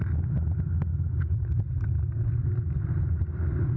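Loud, steady rumble of wheels rolling fast over pavement, with wind buffeting the microphone and scattered small clicks and rattles; it cuts off suddenly at the end.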